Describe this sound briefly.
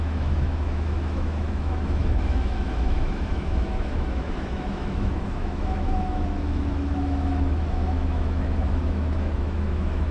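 Osaka Monorail train running along its elevated concrete guideway, heard from inside the front cab: a steady low rumble from the rubber-tyred car and its motors.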